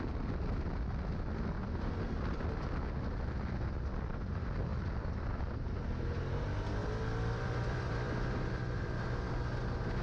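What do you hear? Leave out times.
Polaris RZR side-by-side's engine running hard at race pace, heard from on board, its pitch climbing and dropping again and again as it accelerates and backs off, over a constant rush of noise.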